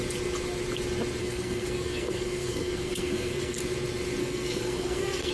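Wet, squishy sounds of a juicy pomelo being eaten by hand: segment membrane pulled off the pulp with small clicks and the flesh chewed, over a steady low hum.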